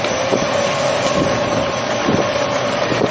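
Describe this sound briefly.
Golf cart driving along a paved path: a steady motor whine that slowly rises in pitch, over wind noise on the microphone, with a few short rattles and knocks from the cart.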